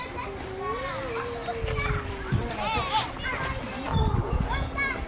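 Children playing in the background, with scattered calls and shouts of children's voices.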